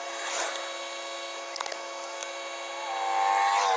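Black tape being pulled off the roll: a rising ripping squeal that swells over the last second and peaks near the end, after a quick run of four clicks about two seconds in, over a steady faint hum.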